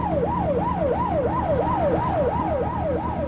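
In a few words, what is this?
police siren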